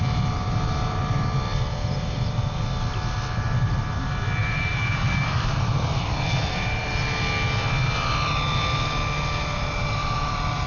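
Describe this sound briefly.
Electric 1/8-scale Vario Airwolf (Bell 222) RC helicopter in flight: a steady low rotor thrum under high whining tones that slide up and down in pitch several times as it passes back and forth.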